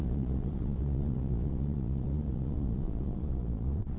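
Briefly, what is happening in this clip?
Wind buffeting the action camera's microphone: a loud, steady low rumble.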